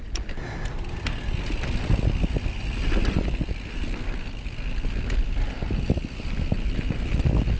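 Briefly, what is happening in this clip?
Mountain bike riding down a dirt singletrack: a steady low rumble of wind buffeting the chest-mounted camera's microphone and tyres rolling over dirt, with frequent clicks and rattles from the bike as it goes over bumps.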